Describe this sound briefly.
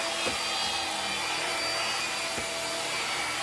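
Hart cordless stick vacuum running on carpet: a steady motor whine over the rush of suction.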